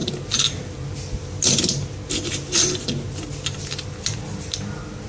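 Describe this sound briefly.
Toy train engine being handled and set down on the floor.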